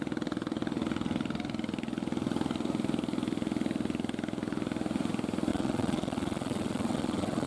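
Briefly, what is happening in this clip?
Engines of motorised outrigger fishing boats running steadily as the boats push through breaking surf, with the wash of the waves beneath.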